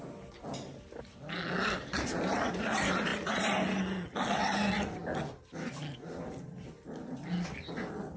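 Labradoodle puppies growling in play, loudest and most continuous from about one and a half to four and a half seconds in, then in shorter bursts.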